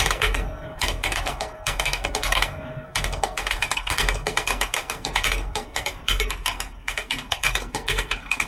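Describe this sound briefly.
Typing on a Keebio Fourier split mechanical keyboard with Gazzew Boba U4T tactile switches on 65 g springs and PBT MA-profile keycaps: a fast, steady stream of keystrokes.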